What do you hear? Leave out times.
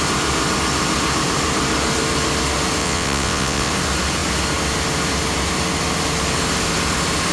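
Engine room of a bulk carrier at work: running diesel machinery, generator sets and the main engine, making a loud, constant drone with a faint steady whine held through it.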